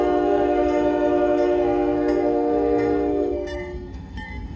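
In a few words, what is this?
train horn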